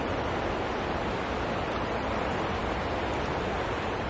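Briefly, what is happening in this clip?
Steady rush of a shallow river flowing over stones.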